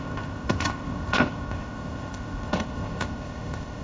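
Light clicks and taps of small pieces being handled on a plastic toy playset, a handful of separate ticks with the loudest about a second in.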